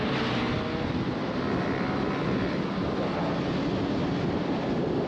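Yamaha R15 M's single-cylinder engine running under way, buried in a steady rush of wind noise on the camera microphone, its pitch shifting slightly about half a second in.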